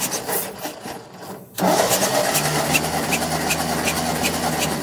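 Ford 8N tractor's four-cylinder flathead engine cranked over without firing, for a compression test: it has no spark and no fuel. Two spells of cranking, the first stopping about a second in and the second starting about two seconds in, each with an even chugging rhythm of compression strokes.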